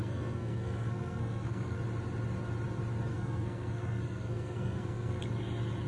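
Steady low hum, an even machine-like drone with no distinct events.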